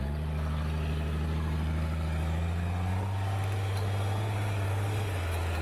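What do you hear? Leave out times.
Toyota 60 Series Land Cruiser winch truck's engine running under load as it climbs a steep dirt slope.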